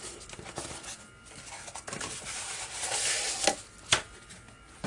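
Cardboard product box handled and opened: the inner tray slides out of its sleeve with a papery rustle and a longer scraping hiss about two to three seconds in, among a few sharp cardboard taps and clicks.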